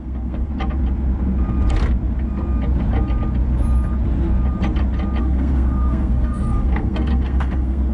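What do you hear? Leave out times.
Komatsu PC88MR-8 excavator's diesel engine running under load, heard from inside the cab, as the machine tracks along a trailer deck and down the ramps, with repeated clanks and knocks from the steel tracks on the deck and ramps.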